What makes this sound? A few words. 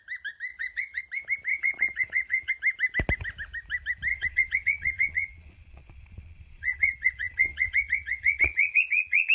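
cockatiel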